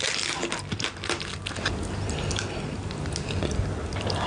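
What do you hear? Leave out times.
Close-miked eating of saucy mud crab and tiger prawn.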